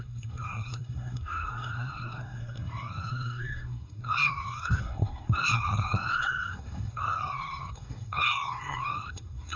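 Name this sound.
puppy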